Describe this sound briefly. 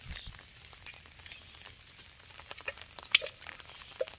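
Footsteps squelching on a wet, muddy path, with scattered soft clicks and a few low thuds of feet landing in mud.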